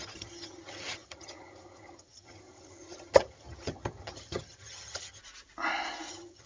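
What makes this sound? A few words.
plastic pipe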